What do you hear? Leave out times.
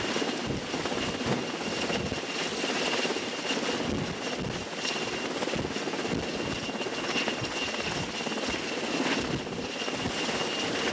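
Military helicopter hovering low overhead.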